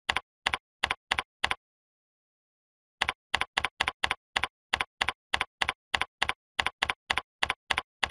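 Computer keyboard keystrokes clicking. There are five quick clicks, a short pause, then a steady run of about three keystrokes a second.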